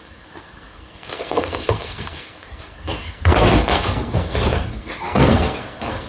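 A cat pouncing and scrambling on a bed: bedding rustles and soft thumps start about a second in, with the loudest thumps about three and five seconds in.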